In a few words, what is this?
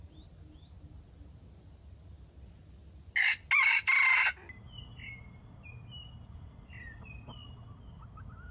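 rooster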